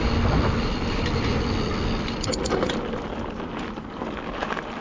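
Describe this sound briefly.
Mountain bike riding down a dirt trail: steady rumble of tyres and wind.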